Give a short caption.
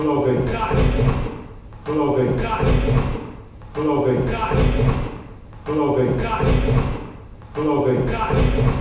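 A short snippet of recorded dialogue with reverb, replayed in a loop.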